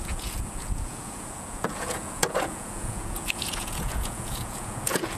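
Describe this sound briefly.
Serrated knife sawing through a redfish's large, tough scales and along its backbone: irregular scraping and crackling strokes as the blade catches on the scales. A steady low rumble runs underneath.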